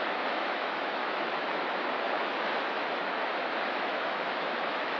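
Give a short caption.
Ocean surf on a rocky coast, a steady continuous rush with no single waves breaking out from it.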